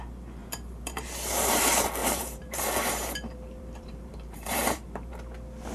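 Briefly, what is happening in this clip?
Spicy seafood noodles (jjamppong) slurped from a small bowl in three noisy draws.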